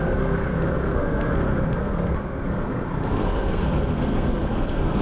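Small motorcycle riding at a steady cruise, its engine running under heavy wind and road rush on an on-board microphone. The sound changes abruptly about three seconds in.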